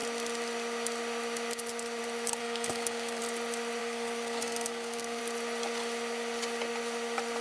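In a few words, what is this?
adhesive tape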